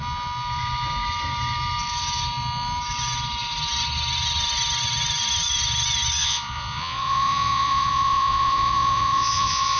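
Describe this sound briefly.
Small electric motor and gearing of a homemade miniature toy tractor whining as it drives.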